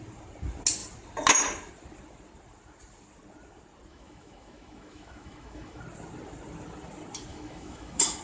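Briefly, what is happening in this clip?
Irregular sharp metallic clicks and clinks as a metal toe ring is handled and fitted on a man's toe.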